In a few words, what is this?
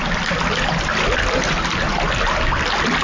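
river water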